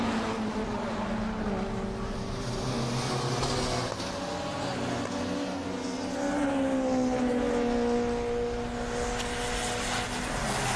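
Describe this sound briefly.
WTCC touring-car engines running hard on a race circuit: several cars rev up through the gears and pass, their pitch falling as they go by, over the steady note of another engine.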